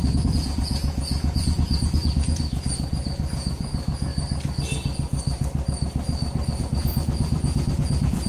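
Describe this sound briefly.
Motorcycle engine running at low speed as the bike rolls along at walking pace.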